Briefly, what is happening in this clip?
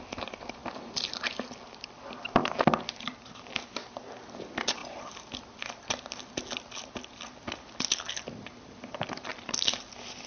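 Close-miked biting and chewing of chocolate-coated snack cakes, with many sharp, irregular crackly clicks.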